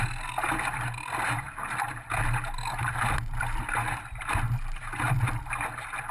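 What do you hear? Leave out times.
Water rushing and slapping against the hull of an Optimist sailing dinghy moving through a chop, an uneven wash with frequent small splashes.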